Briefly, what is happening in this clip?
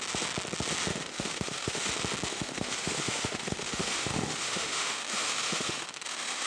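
Fireworks going off in a rapid barrage.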